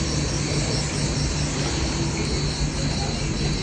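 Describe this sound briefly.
Insects chirring steadily in the background, a continuous high pulsing buzz, over a steady low hum.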